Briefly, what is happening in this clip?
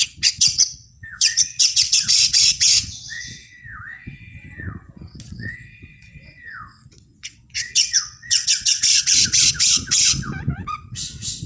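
Oriental magpie-robin (kacer) singing.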